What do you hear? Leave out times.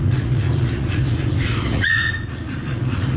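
Phu Quoc ridgeback dogs courting, a female in heat being mounted, with a low steady rumble underneath.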